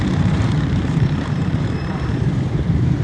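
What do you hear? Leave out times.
Steady low vehicle rumble with no distinct events.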